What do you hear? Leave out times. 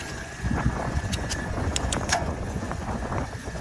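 A 2020 Specialized Vado Turbo e-bike riding along a paved path.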